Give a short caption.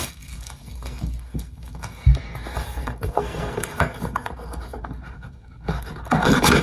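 Cardboard trading-card blaster box being torn open by hand, its flaps and perforations ripping and scraping, with the foil-wrapped card packs inside crinkling as they are pulled out.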